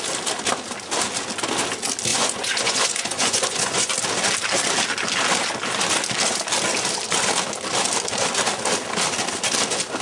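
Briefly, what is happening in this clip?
Several people's footsteps crunching on railway ballast gravel, a dense, unbroken crackle of stones.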